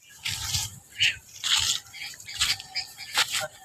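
Footsteps crunching on dry grass and fallen leaves: about five faint, unevenly spaced steps.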